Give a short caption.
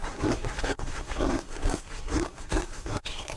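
Close-miked crunching and chewing of small pink food cubes eaten by the spoonful, a quick run of short crisp crunches that goes on throughout.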